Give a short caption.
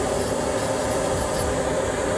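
Dental lab micromotor handpiece spinning a thin cutting disc against a PMMA prototype, grinding between the teeth to open the embrasures. A steady motor whine.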